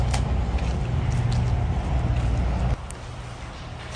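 Low, steady outdoor rumble with a few faint clicks. It drops off suddenly about three seconds in to a quieter background.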